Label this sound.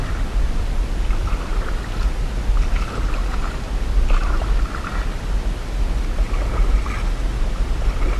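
canoe paddling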